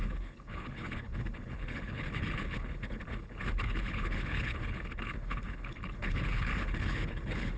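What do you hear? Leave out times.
Strong mountain wind buffeting the camera microphone: a steady rumbling rush that rises and falls with the gusts.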